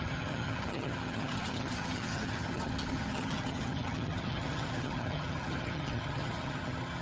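Rear-loader garbage truck with a Heil 5000 body idling steadily at the curb, a low even engine note throughout. A sharp thump about a second in and a smaller knock a little past four seconds.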